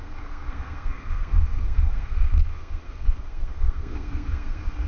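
Mountain bike rolling over a dirt trail: wind buffets the camera's microphone as a gusty low rumble, with a few sharp knocks from the bike going over bumps.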